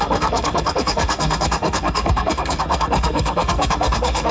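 A coin scratching the coating off a scratch-off lottery ticket, in quick, even back-and-forth strokes, about eight or nine a second.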